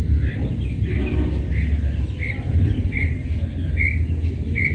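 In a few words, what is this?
quail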